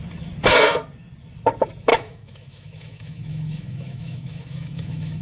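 Wooden rolling pin working dough on a steel plate: a brief loud clatter about half a second in, then two sharp knocks of wood against steel, over a steady low hum.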